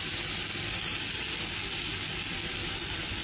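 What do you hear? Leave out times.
Shrimp sizzling steadily in oil on a hot stovetop grill pan over high heat.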